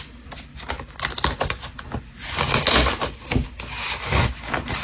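Paper bills and a cash envelope being handled: quiet rustling with light ticks, loudest about three seconds in.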